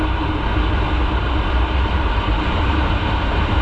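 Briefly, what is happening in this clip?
Motorcycle riding at a steady speed, its engine hum over a heavy rumble of wind and road noise.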